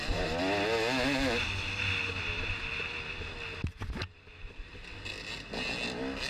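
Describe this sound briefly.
KTM 250 XC-W two-stroke dirt bike engine, heard from on board, revving up and down as it climbs and falls through the revs.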